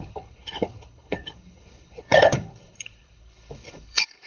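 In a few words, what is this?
hand tools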